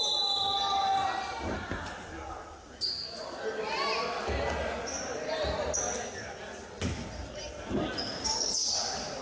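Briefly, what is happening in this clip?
A basketball bouncing on a hardwood gym floor during play, with sneakers squeaking and players and spectators calling out, all echoing in a large gym.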